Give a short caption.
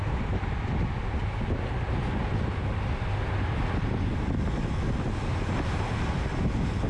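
Wind buffeting a bike-mounted camera's microphone while the bike rides at race speed: a loud, steady, low rumble with no breaks.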